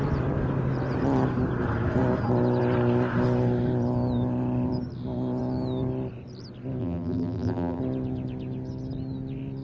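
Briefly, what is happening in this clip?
Peugeot 106 XSi engine running at high revs.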